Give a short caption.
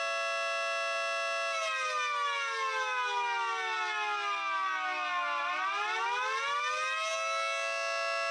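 Miniature 3T22B siren sounding the attack signal.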